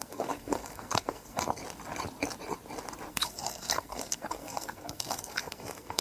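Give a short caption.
Crunching and chewing of crisp fried crab: a quick, dense run of sharp crunches as the pieces break between the teeth.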